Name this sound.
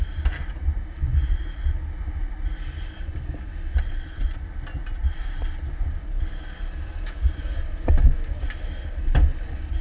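tool on roof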